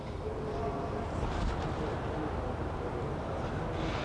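A rope being tied off around a steel table leg: soft handling sounds and a light knock about one and a half seconds in, over a steady low background rumble.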